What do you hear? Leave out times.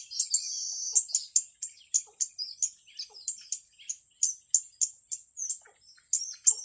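Yellow bittern chicks peeping in the nest.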